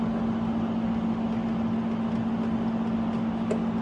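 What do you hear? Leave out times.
Steady hum of a running machine.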